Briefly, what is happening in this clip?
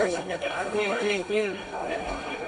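Arena crowd chatter.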